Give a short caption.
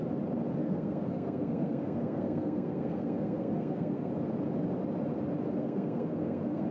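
Steady cabin drone inside a Boeing 737-300 in flight, the noise of its CFM56-3 turbofan engines and the airflow over the fuselage, even in level throughout.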